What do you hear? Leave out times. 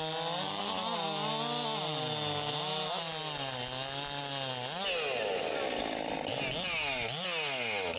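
Two-man chainsaw running loud through a cut in a timber beam, its engine pitch swinging up and down, with longer spells held at a lower, steadier pitch.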